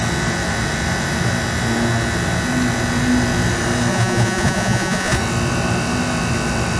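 A steady low hum, with a higher-pitched layer that drops out about five and a half seconds in.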